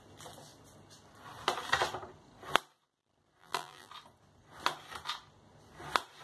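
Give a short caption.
Kitchen prep sounds.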